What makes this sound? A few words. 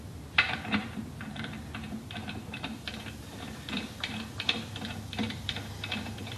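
hand clicks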